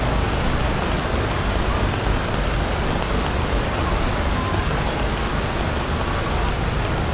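Steady hiss of light rain falling on a wet street, with a few brief, slightly louder low swells.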